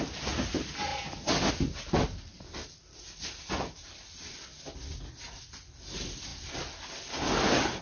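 Plastic sheet and cloth rustling in irregular bursts as they are spread and smoothed by hand on a floor mat, with one sharp knock a little over one and a half seconds in.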